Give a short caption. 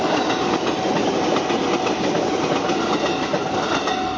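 A level-crossing warning bell rings as one steady pitched tone pulsing in a quick, even rhythm.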